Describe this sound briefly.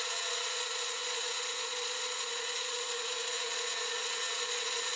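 Overhead drive motor spinning the drilling frame's cutter on a rose engine lathe, a steady high whine.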